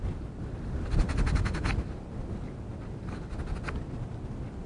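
Gloved fingers crumbling and rubbing a clod of field soil, a rapid scratchy rustle in two short spells.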